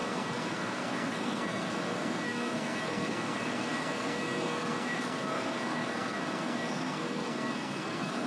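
Steady airport apron noise from aircraft turbines: an even roar with a thin steady whine running through it.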